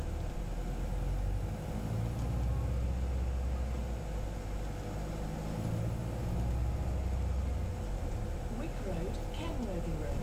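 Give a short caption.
Volvo B5LH hybrid double-decker bus on the move, heard from inside on the upper deck: a low rumble of drivetrain and road that swells and eases, under a steady hum.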